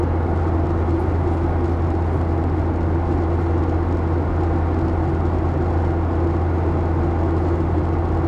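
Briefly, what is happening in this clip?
Steady cabin noise of a Boeing 737-800 at cruise, heard inside the cabin at a window by the wing: the even drone of its CFM56-7B turbofan engines and the rush of air past the fuselage, with a strong low hum underneath.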